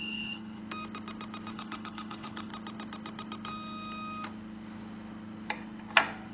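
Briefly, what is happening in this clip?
HIFU handpiece firing two treatment lines: each starts with a short beep.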